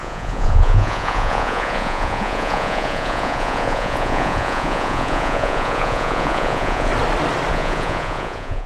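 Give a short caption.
Shallow stream running over rocks in a steady rush.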